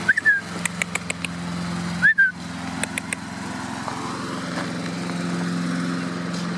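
Petrol lawn mower engine running steadily in the background. Two short, loud, high chirps about two seconds apart and a few sharp clicks stand out over it.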